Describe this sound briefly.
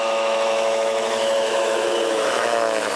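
Engine of a giant 5.3 m radio-controlled Bücker Jungmeister scale biplane in flight, making a low pass. It grows steadily louder as the plane approaches.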